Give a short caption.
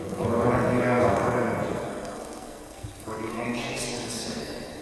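A man's voice speaking in phrases separated by short pauses, echoing in a large church.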